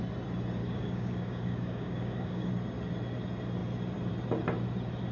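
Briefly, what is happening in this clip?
Steady low hum of a rolled-ice-cream machine's cold plate refrigeration running.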